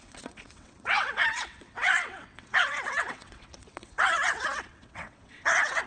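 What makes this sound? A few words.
dog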